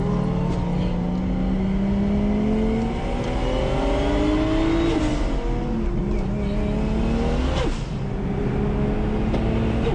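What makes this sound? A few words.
car engine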